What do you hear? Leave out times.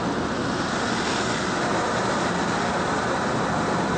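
LaserWash touchless car wash spraying soap onto the car, heard from inside the cabin.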